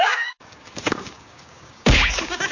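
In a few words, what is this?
laughter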